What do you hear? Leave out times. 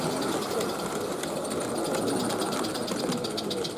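Small-scale garden railway rolling stock running on track.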